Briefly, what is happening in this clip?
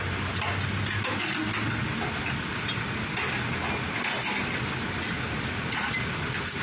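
Street traffic and running engines, with scattered metal clinks and knocks from tow chains being handled on the steel bed of a flatbed tow truck.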